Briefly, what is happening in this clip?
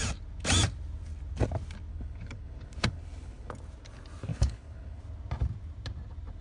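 Small handheld power screwdriver whirring as it backs out T15 Torx screws from a dashboard panel.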